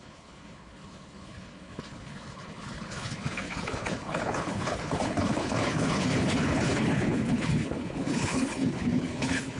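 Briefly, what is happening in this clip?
SBB electric locomotive and double-deck intercity coaches passing through a station at speed.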